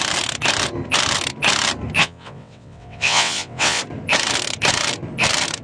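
Socket ratchet on a long extension clicking in repeated short strokes, about two a second with a brief pause partway through, as an engine mount bolt is run down tight.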